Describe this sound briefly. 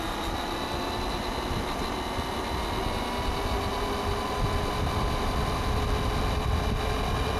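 Onboard sound of a radio-controlled car.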